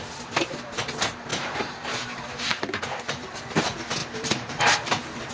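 Scattered knocks, clicks and rustling from a person moving about and handling things, over a faint steady hum.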